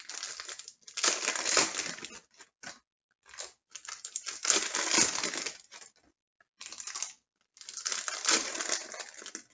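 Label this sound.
card pack wrapper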